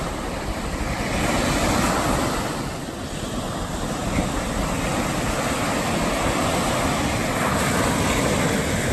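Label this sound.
ocean waves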